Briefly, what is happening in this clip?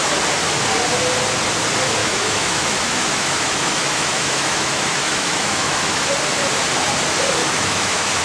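Steady, even rushing noise, unbroken and at a constant level.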